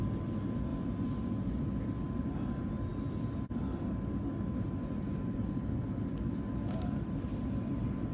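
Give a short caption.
Oslo Metro train running uphill, heard from inside the carriage.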